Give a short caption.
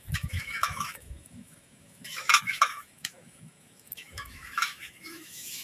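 Handfuls of soaked soya chunks dropped into a stainless-steel mixer-grinder jar: scattered soft clicks and rustles.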